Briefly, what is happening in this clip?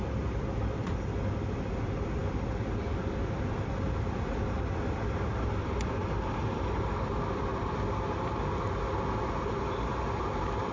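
Boeing 757-200's jet engines running at idle thrust during taxi, heard inside the cabin as a steady rumble and hiss.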